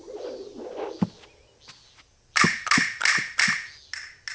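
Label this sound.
tapping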